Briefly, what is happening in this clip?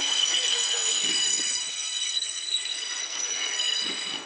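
Passenger railroad cars rolling past on a curve, their wheels rumbling over the track with occasional clunks.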